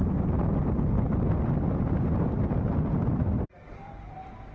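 Wind rushing over the microphone with the low rumble of a moving vehicle, heard from a vehicle in motion. It cuts off abruptly about three and a half seconds in to a much quieter background.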